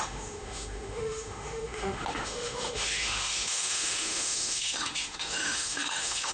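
A perforated metal ladle scraping and stirring dry moong dal roasting in a metal pot, with sharp metal clinks. About halfway through, the roasted dal grains pour out of the tipped pot into a steel bowl with a rattling hiss.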